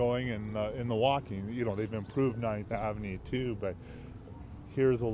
Through telling and sharing stories about the East Village, the project gives space to experiences and histories that are not adequately recognized.
4 April, 17:12